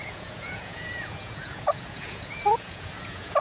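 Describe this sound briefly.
Grey francolin giving about six short, sharp call notes at irregular intervals, the last a little longer than the rest.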